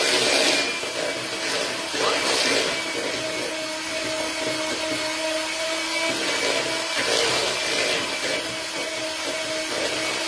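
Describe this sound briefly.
Handheld electric mixer running steadily, its beaters whirring through a batter, with a steady motor hum and a few brief louder swishes as the beaters move around the bowl.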